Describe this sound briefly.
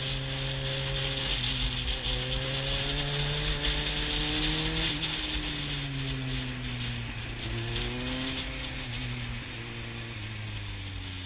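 Kawasaki Z750's inline-four engine pulling through bends under way, its revs rising and falling several times with the throttle, over steady wind noise.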